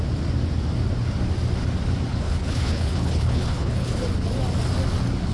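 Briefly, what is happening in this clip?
Steady low drone of a large catamaran ferry's engines under way, mixed with wind buffeting the microphone and the wash of choppy water.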